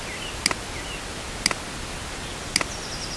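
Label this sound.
computer mouse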